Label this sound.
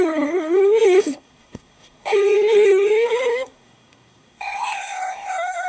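dog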